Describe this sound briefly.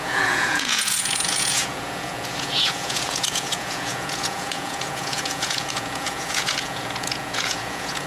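Coins being counted out and set down on a hard checkout counter, clinking in irregular clusters of quick clicks, over a steady background hum.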